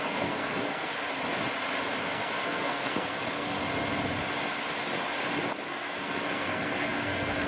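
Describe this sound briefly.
Combine harvester running steadily while harvesting wheat: an even, loud mechanical din with a few faint steady whining tones.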